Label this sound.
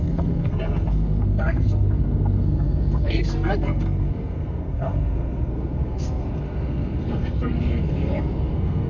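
truck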